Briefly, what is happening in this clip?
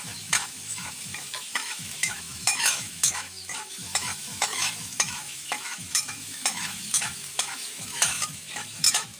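Chopped food frying in oil in a wok with a steady sizzle, while a flat metal spatula scrapes and clicks against the pan as it is stirred.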